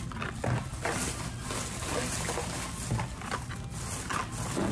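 Thin plastic bag rustling and crinkling as it is handled, with scattered sharper clicks, the loudest about two-thirds of a second in.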